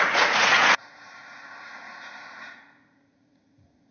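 Audience applause at the end of a choir piece, loud for about a second and then cut off abruptly, leaving a faint trace that fades out before three seconds in.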